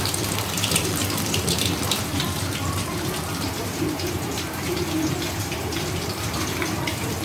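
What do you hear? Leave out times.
Batter-coated Nendran banana slices deep-frying in hot oil: a steady sizzle with dense fine crackling from the bubbling oil. The oil is still bubbling vigorously, the sign that the fritters are still cooking.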